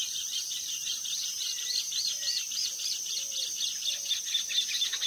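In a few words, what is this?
insects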